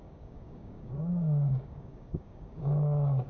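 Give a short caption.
A lion calling.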